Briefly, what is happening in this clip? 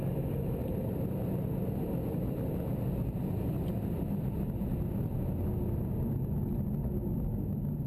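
Porsche 911 Turbo (997) twin-turbo flat-six heard from inside the cabin over steady road and tyre noise, its pitch climbing several times as the car accelerates through the gears.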